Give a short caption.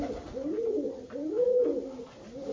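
A flock of Alföldi-Körösi tumbler pigeons cooing, many birds at once, their coos overlapping without a break.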